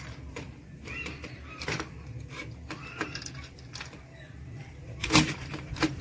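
Irregular light clicks and rustles of stranded copper wire being twisted into a joint by hand against a plastic switchboard, with a louder cluster of clicks about five seconds in.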